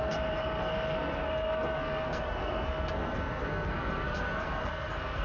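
Jet airliner engines running, a steady whine over a broad rumble, slowly fading.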